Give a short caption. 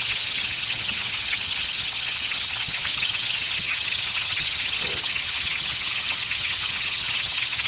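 Conecuh smoked sausage links sizzling in a cast iron skillet over a campfire.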